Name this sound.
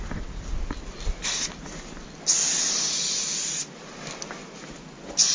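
spray paint can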